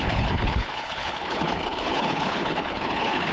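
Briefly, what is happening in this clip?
Short Crossblades skiblades scraping and carving over hard-packed groomed snow.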